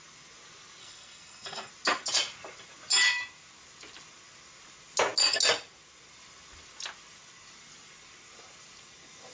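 Metal kitchen utensils clinking against pans and dishes in a few short bursts, the loudest a quick cluster of clinks about four and a half seconds in. Underneath is the steady faint hiss of noodles boiling in a pan.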